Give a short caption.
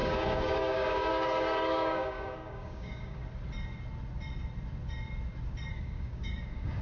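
CSX diesel locomotive's air horn, several tones sounding together, blowing the grade-crossing signal: long, long, short, long.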